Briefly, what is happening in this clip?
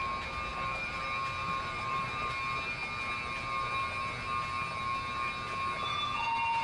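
Sapporo Tozai Line subway train standing at the platform with its doors open, its equipment giving a steady hum with high, pulsing tones over a low rumble.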